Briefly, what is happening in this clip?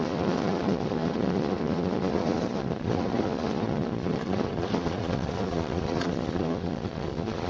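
Strong wind buffeting the camcorder's microphone, a loud steady rushing noise.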